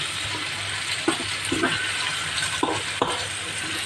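Chicken pieces and onions sizzling in hot oil in a frying pan. A metal spoon knocks and scrapes against the pan four times as the chicken is stirred.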